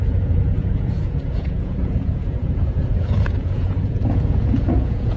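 Steady low outdoor rumble with a faint steady hum and a few soft clicks.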